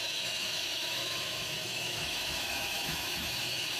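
A steady machine hiss, like carpet-cleaning equipment running, with a plastic gum-getter scraper rubbing against carpet pile in the second half.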